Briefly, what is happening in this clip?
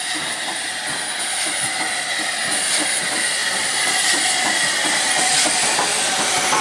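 Southern Railway Q class 0-6-0 steam locomotive No. 30541 and its coaches running into a station, growing louder as they approach. Near its loudest there is a high squeal from the wheels and the clicks of wheels over rail joints as the train passes.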